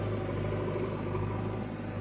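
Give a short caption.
JCB 3DX backhoe loader's diesel engine running steadily as the backhoe arm digs and lifts soil.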